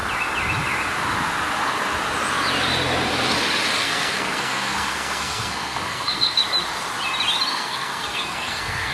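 Small birds chirping, mostly in the second half, over the faint low rumble and hiss of a steam locomotive approaching.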